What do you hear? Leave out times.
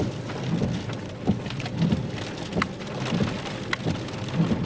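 Rain striking a car's roof and windshield, heard from inside the car. Many sharp ticks of drops hit the glass over an uneven low rumble.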